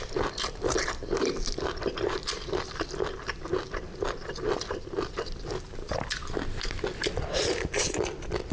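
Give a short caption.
A person chewing crisp bamboo shoot tips: a continuous run of rapid, crackly crunches.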